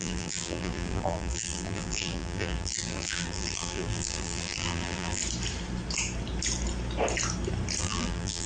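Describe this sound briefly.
Close mouth sounds of biting and chewing kwek-kwek, deep-fried battered quail eggs: wet smacks and clicks scattered irregularly throughout, over a faint steady low hum.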